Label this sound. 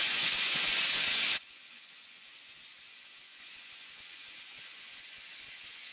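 hiss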